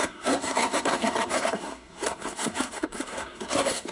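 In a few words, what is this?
drill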